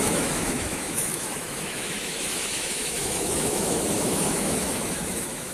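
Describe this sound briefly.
Sea waves breaking and washing up the beach.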